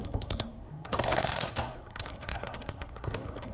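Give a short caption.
Continuous touch typing on a Realforce 87 tenkeyless keyboard with Topre electrostatic capacitive (contactless) switches and variable key weights, lighter under the little fingers: a dense, even stream of soft keystrokes picked up by a mic lying beside the keyboard.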